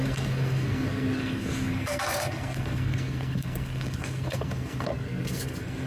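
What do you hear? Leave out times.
Light clicks and knocks from cardboard and packing pieces being handled.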